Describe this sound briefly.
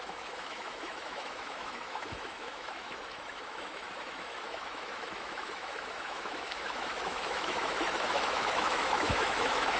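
Steady rush and splash of flowing water from pool water features, a sheer-descent waterfall and bubblers.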